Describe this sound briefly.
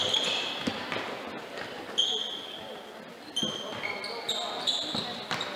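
Basketball being played on a hardwood gym floor: a ball bouncing and sneakers squeaking in short high chirps.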